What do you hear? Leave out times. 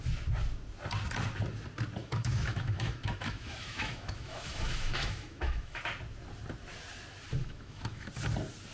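Irregular clicks, snaps and light knocks as the bottom case of an HP Pavilion 14 laptop is pried loose with a plastic pry tool, its retaining clips letting go one by one, with occasional dull thumps from the laptop being handled on the work mat.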